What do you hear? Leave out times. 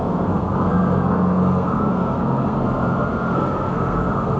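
Steady low rumbling background noise.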